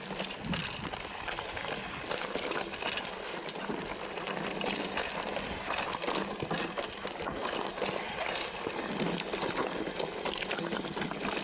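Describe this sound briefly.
Mountain bike rolling down a rocky dirt singletrack: tyres crunching over earth and loose stones, with frequent short rattles and knocks from the bike as it goes over bumps.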